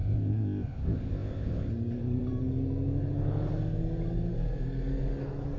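Suzuki V-Strom 250's parallel-twin engine accelerating, its pitch climbing and dropping back with an upshift about a second in and another about four and a half seconds in, then holding steady.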